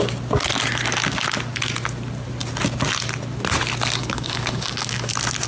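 Packaging of a blind-box pin set being handled and opened: irregular crinkling and tearing rustles with a few sharp crackles.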